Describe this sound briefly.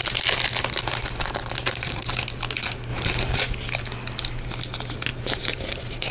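Foil booster pack wrapper crinkling in the hands and being torn open.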